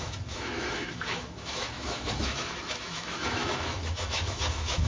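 Shaving brush working lather on a bearded face: faint, repeated brushing strokes of wet bristles against skin and stubble.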